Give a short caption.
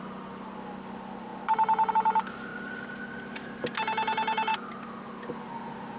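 Police car siren wailing, its pitch sweeping slowly up and down.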